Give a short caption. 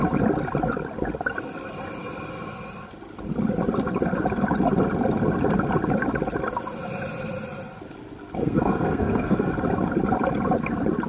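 Scuba diver breathing through a regulator underwater.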